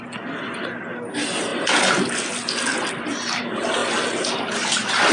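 Water splashing in a swimming pool, with a short, sharper splash about one and a half seconds in and a longer, louder rush of splashing near the end.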